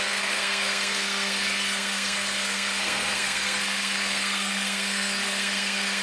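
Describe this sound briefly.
Vertical band saw running and sawing lengthwise through a log fed on a hydraulic carriage: a steady sawing noise over a constant motor hum.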